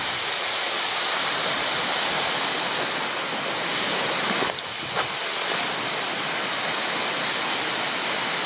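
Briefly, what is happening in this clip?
Steady rushing hiss of a tall waterfall, about 30 metres high.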